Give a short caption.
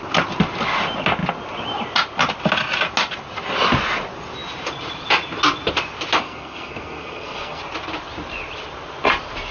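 Handling noises as batteries are loaded into a metal Bat-Safe battery box and plugged in: scattered sharp clicks and knocks from the lid, connectors and leads.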